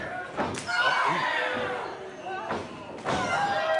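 Two sharp smacks of strikes landing between wrestlers in the ring, one just under a second in and one near the end, with shouting voices between them.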